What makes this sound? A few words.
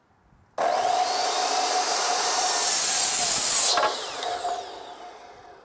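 miter saw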